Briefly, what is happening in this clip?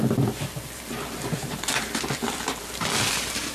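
Cardboard jersey box being opened by hand: scraping and sliding of the lid.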